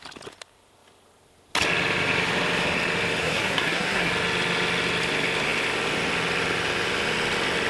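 Mahindra compact tractor's diesel engine running steadily, cutting in abruptly about one and a half seconds in, while the front-loader hydraulics work against a ratchet strap to lift the bent loader back into place.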